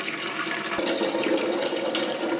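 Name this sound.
water tap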